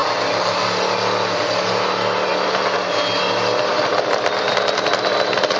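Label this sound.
race car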